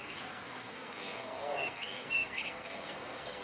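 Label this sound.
cricket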